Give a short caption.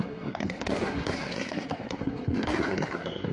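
Many fireworks going off at once: a continuous barrage of overlapping bangs and crackles with no pause.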